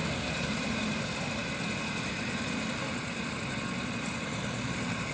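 Several vintage two-stroke moped engines running together at idle, a steady mix of small engines.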